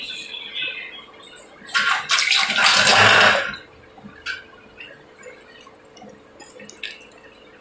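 Wet squelching and sloshing of a hand mixing button mushrooms into a thick spice batter in a glass bowl. It is loudest for about two seconds, starting about two seconds in, and is followed by a few faint clicks.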